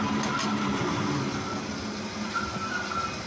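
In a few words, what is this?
lathe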